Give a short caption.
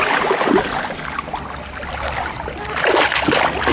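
Water lapping and splashing around a fishing kayak, with scattered short knocks and rattles.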